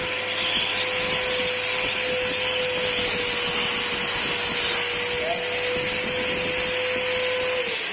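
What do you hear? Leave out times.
Fisch MB-20 wet/dry vacuum and carpet cleaner running steadily, a constant motor whine over rushing suction air.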